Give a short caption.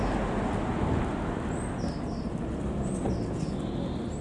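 Road traffic noise.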